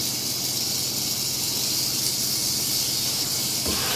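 Eastern diamondback rattlesnake rattling its tail in a steady high buzz, the defensive warning of a snake disturbed by being hooked. A short knock sounds near the end.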